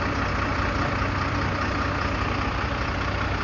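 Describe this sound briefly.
Fire truck's diesel engine running steadily while its winch is worked to pull a vehicle out of the water.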